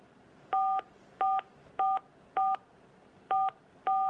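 Five DTMF keypad tones on a Panasonic desk phone, each a short two-note beep about a fifth of a second long, at uneven intervals as the '4' key is pressed again and again. The digits are being keyed into an automated phone menu that has asked for a mobile number.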